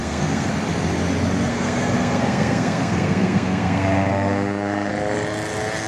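Heavy road traffic at a junction: the diesel engines of a truck and tour buses running as they drive through, a steady engine drone with tyre noise that grows louder about half a second in.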